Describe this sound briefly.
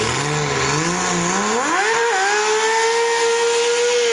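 Supercharged V8 dragster engine doing a burnout.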